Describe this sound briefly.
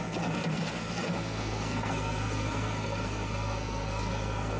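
JCB 3DX backhoe loader's diesel engine running steadily as the backhoe digs and loads soil.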